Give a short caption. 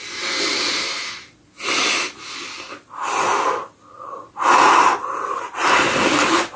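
A man blowing his nose into a napkin held over his face: a string of about ten noisy blows and snorts.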